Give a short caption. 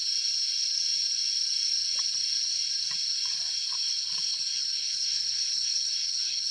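A steady, high-pitched chorus of insects, unbroken throughout.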